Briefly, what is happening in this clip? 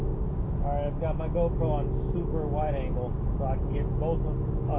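Porsche 911 flat-six engine heard from inside the cabin, over steady road rumble.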